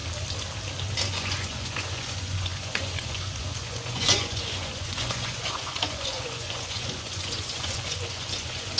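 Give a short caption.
Risoles deep-frying in hot oil in a steel wok: steady sizzling dense with fine crackles. A few sharper clicks come from the slotted metal spatula working the rolls in the pan.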